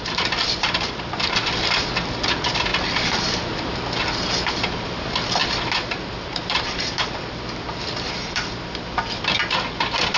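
Wooden spoon knocking and scraping against a small metal saucepan in irregular clicks as battered chicken bites are tumbled in hot sauce, over a steady low hum. A cluster of louder knocks comes near the end, one with a brief ring.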